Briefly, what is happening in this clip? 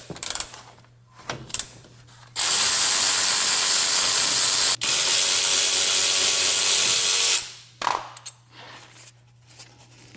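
Cordless power ratchet spinning a brake caliper bolt out. A few clicks and taps come first.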